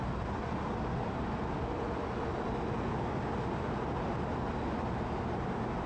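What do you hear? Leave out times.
Steady jet aircraft engine noise, holding level with no rise or fall, with a faint high whine above the roar.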